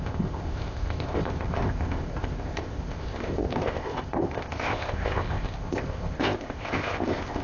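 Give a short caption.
Muffled underwater ambience.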